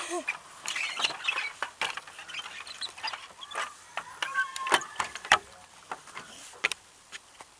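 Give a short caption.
Metal chains of a hanging wooden plank bridge clinking and rattling, with the planks knocking and scraping as someone walks across it.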